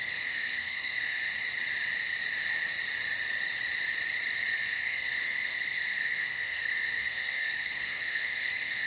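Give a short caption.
Steady night-time ambience of a frog and insect chorus: a continuous, even, high-pitched drone with no pauses.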